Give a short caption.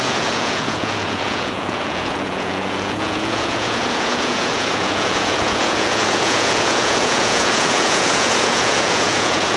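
Motorcycle on the move: steady wind rush on the microphone covers most of the sound, with the engine heard underneath.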